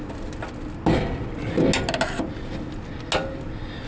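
Three sharp metal knocks from inside a Lennox gas furnace cabinet as a wedged heat exchanger is jostled on its slide rails, the second knock the loudest.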